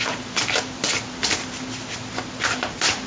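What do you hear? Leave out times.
Oracle cards being shuffled by hand: an irregular series of short card slaps and flicks.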